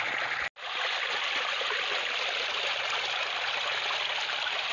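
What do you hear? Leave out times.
Steady stream of water pouring from an outdoor pipe onto the ground and over fish pieces as they are rinsed in a steel pot.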